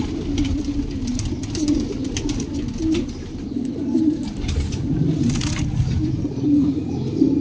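Domestic pigeons cooing, a low wavering warble that comes and goes repeatedly, with a brief rustle a little before five and a half seconds in.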